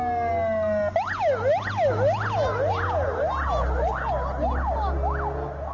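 Ambulance siren: a long falling wail that, about a second in, switches to a quick rising-and-falling sweep about twice a second. A low rumble of traffic sits underneath.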